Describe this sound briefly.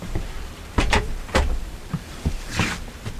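Handling noises as clothes and stored items are picked up and moved about: rustling and scattered knocks, clicks and thumps at uneven intervals.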